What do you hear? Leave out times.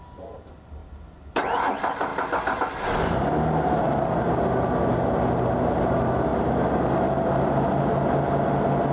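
Pickup truck engine cold-started.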